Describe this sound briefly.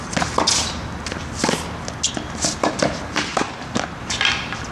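Tennis rally on a hard court.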